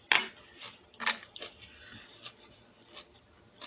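A mouthful of broccoli being chewed: two sharp crunching clicks, the loudest about a third of a second in and another about a second later, then softer scattered mouth clicks.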